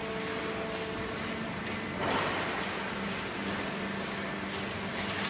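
Fully automatic horizontal hydraulic cardboard baler and its feed conveyor running: a steady machine hum with a few held tones, and two louder noisy surges, about one and a half seconds in and again about four and a half seconds in.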